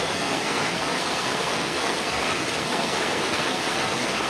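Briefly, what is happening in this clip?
Steady heavy rain falling, an even hiss with no breaks.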